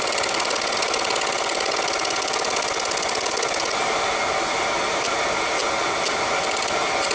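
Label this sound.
felting needle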